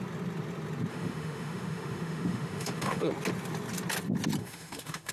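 A Ford 7.3-litre Power Stroke turbo-diesel V8 idling steadily, heard from inside the cab. In the second half there are several sharp clicks and knocks.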